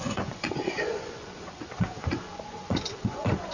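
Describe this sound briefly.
Irregular sharp clicks and light knocks from hands working parts on a motorcycle frame.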